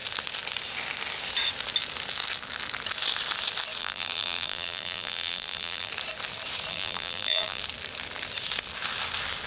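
An egg frying and sizzling in a hot pan, a steady hiss with many small crackles and pops, as a metal fork pushes and scrapes at it in the pan. There is a brief squeak about seven and a half seconds in.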